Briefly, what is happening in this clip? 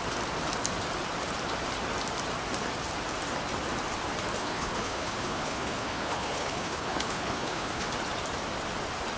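Steady rain falling, with many small, sharp drop ticks scattered throughout.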